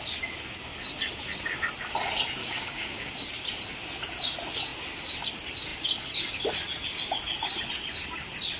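Small birds chirping, many short high chirps scattered throughout, over a faint steady high hiss.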